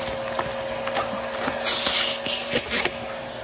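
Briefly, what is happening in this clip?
Vacuum cleaner running steadily with a constant motor whine, its narrow wand nozzle sucking sequins, glitter and confetti off carpet. Several brief hissing rattles come as bits of debris are pulled up the tube.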